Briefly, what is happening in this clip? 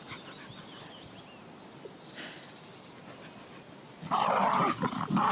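Two soft-coated wheaten terriers, an old bitch and a puppy, growling at each other in rough play, in irregular bursts.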